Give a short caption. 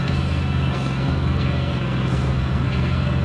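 Electric winch motor running under load as it drags the truck sideways on its rope.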